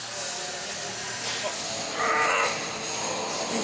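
A man's short, strained vocal effort during a heavy lift, about two seconds in, over steady background noise.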